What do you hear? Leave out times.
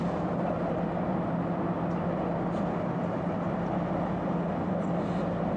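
Norfolk Southern diesel locomotives running, a steady engine drone with a low hum.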